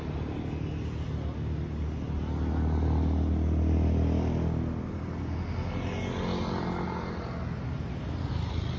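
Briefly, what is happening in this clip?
Road traffic running past.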